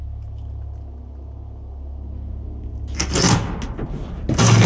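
A door being pushed open: two scraping knocks about a second and a half apart, the second louder and longer, over a steady low hum.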